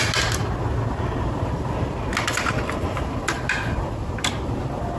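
Hands handling a die-cast metal model car: a loud cluster of sharp clicks and knocks at the start, then a few scattered lighter clicks as the model is turned in the hands.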